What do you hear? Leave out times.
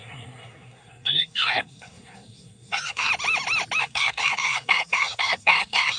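White-breasted waterhen (ruak-ruak) calling.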